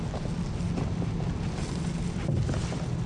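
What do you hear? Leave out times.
Steady low rumble of wind on the microphone and water noise as a kayak moves along, with a few light knocks against the hull.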